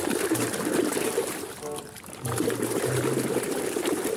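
A hand sloshing and splashing water in a plastic basin crowded with plastic balls. It comes in two bouts, with a short pause about two seconds in.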